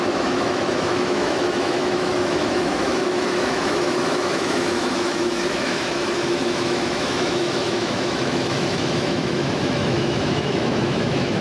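Red Frecciarossa high-speed electric train rolling past alongside a station platform: a steady rushing noise with a faint steady hum.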